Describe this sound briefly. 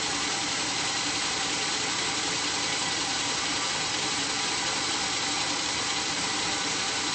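Homemade sawmill machinery running steadily: a constant mechanical hum with a layer of noise, unchanging in level throughout.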